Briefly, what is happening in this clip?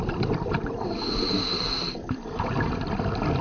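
Scuba diver breathing through a regulator underwater.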